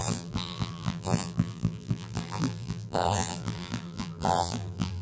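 Shih Tzu reverse sneezing: a few loud, forceful snorting gasps drawn in through the nose, each about half a second long and spaced irregularly. It is a reverse sneeze, common in small dogs with narrow airways and not harmful.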